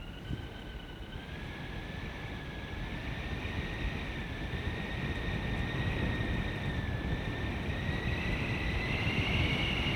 Sound effects > Natural elements and explosions
Wind - Multiple Recs
Multiple separate recordings of wind passing through a crack. Recorded with a Zoom H1essential.